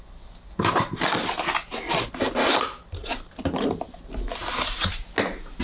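Cardboard inserts and paper wrap of an Apple iMac box being handled and pulled open: a run of scraping, rustling noises of card and paper sliding against each other, starting about half a second in.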